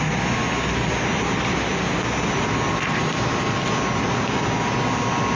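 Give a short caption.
Steady background hum and hiss of a repair shop.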